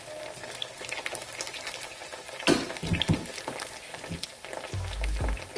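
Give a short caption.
Onions and tomato paste sizzling and crackling in hot oil in a pot.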